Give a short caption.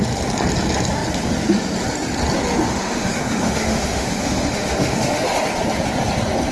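Steady low rumble of outdoor background noise.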